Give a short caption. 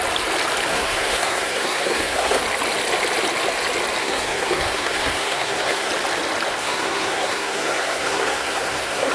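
Shallow rocky stream flowing over stones and through small riffles: a steady rushing and babbling of water.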